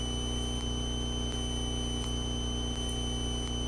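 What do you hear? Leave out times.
Steady hum and hiss on the cockpit intercom/radio audio feed of a light aircraft in flight.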